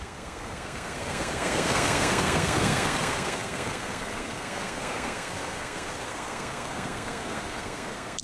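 Ocean surf washing on a beach, one wave swelling about two seconds in and slowly easing off. Near the end comes a brief, loud burst of noise that cuts off suddenly.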